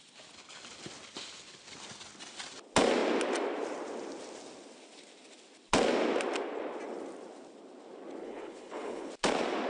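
Three rifle shots, about three seconds apart. Each is a sharp crack that rolls away in a long echo through the woods.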